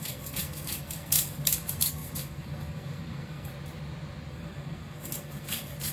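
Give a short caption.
Kitchen knife slicing kernels off a grilled corn cob: a string of short, crisp cuts and scrapes, irregular and in clusters. A steady low hum runs underneath.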